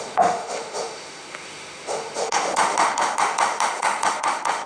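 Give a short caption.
Engraving chisel tapped with a small hammer into a silver plate bedded in pitch.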